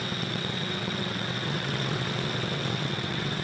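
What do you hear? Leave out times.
FPV quadcopter's motors and propellers buzzing in flight, heard from its own onboard camera, the pitch shifting up and down with the throttle.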